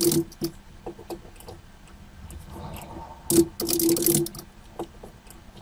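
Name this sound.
computer mouse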